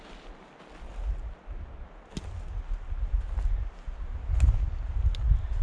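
Wind rumbling on the microphone, gusting louder toward the end, with four sharp clicks about a second apart.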